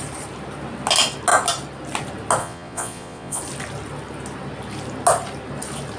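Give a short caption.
Steel spoon mixing raw prawns into a thick chilli and spice marinade in a stainless steel bowl: irregular clinks and scrapes of metal on the bowl, about a dozen of them.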